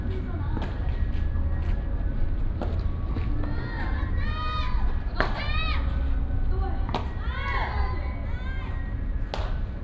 青年公園, Wanhua Dist., Taipei City - in the Baseball field
in the Park, Primary school students are practicing softball, traffic sound
Taipei City, Taiwan, 28 April 2017, 15:57